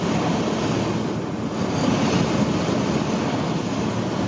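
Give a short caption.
Cessna 172's engine and propeller running, with airflow noise, heard inside the cockpit during a landing approach. The noise is steady and swells slightly a few times.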